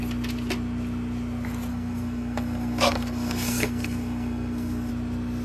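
VHS cassette and tape case handled and set down: a few faint plastic clicks and a brief rustle about three seconds in, over a steady low hum.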